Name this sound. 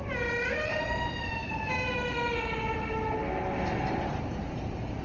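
vehicle horn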